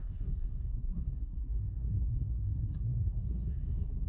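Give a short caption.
Car driving in city traffic, heard from inside the cabin: a steady low rumble of engine and road noise.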